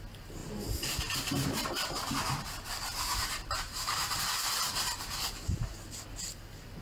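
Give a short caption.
Paintbrush strokes of oil paint rubbing and scratching across canvas in short, intermittent bursts.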